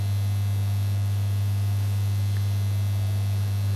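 Steady low electrical mains hum, a constant buzz pitched around 100 Hz with a fainter overtone above it, unchanging throughout.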